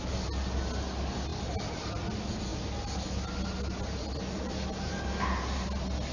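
Chalkboard duster rubbing over a chalkboard, wiping off chalk writing in continuous scrubbing strokes.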